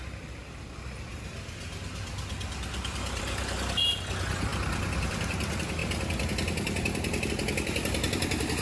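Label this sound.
tractor engine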